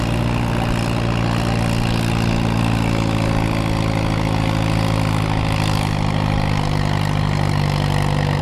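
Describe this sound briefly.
Vintage farm tractor's engine running under full load as it drags a weight-transfer pulling sled, its pitch slowly sinking as the engine is pulled down by the building load.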